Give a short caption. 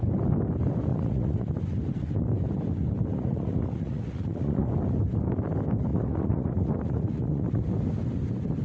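Wind buffeting the camera's microphone.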